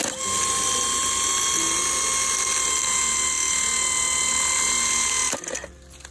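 International Scout 800's old starter motor, bench-tested on jumper cables: a few sharp clicks, then the motor spins free with a steady whine for about five seconds and stops abruptly. The owner judges the starter worn out.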